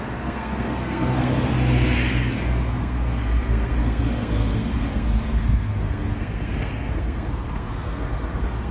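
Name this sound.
vehicle engine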